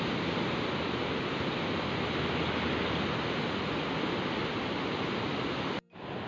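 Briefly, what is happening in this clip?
Steady, loud rush of white-water rapids in the river gorge below the falls, heard from high above.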